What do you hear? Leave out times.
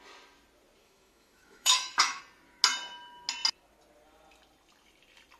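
Crockery and cutlery clinking.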